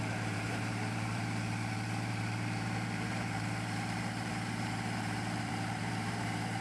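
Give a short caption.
Farm tractor engine running hard at a steady pitch as it drags a weight-transfer pulling sled down the track.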